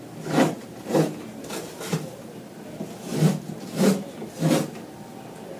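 Adhesive tape being pulled off a roll in a series of short rasping pulls, about seven in all, with a gap around the middle.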